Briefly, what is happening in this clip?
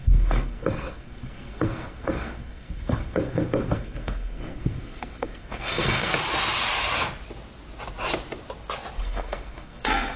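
Workbench handling noises: a run of clicks, taps and knocks as a motor unit, tools and parts are handled and set down.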